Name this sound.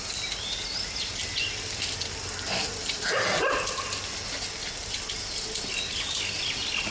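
animal grunt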